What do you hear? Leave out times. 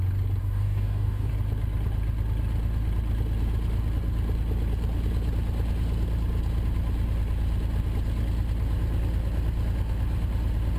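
Cessna L-19/O-1 Bird Dog's Continental O-470 six-cylinder engine and propeller running at low taxi power, heard from inside the cockpit.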